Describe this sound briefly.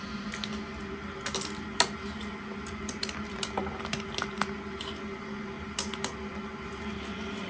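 Pomegranate seeds sprinkled by hand onto a foil-lined tray of baked fish, landing as light, irregular clicks and ticks on the aluminium foil, over a steady low hum.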